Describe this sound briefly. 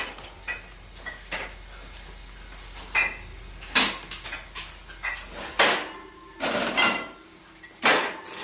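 Irregular knocks, clinks and rustling of household objects being handled, with a few longer scraping or rustling bursts.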